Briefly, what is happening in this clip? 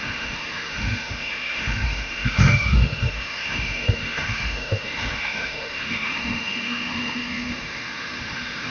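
Electric hand mixer running steadily with a constant high whine. Its beaters churn and knock irregularly against a plastic bowl as eggs are beaten one by one into the batter.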